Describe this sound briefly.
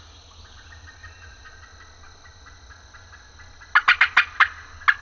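Osceola wild turkey gobbling, loud.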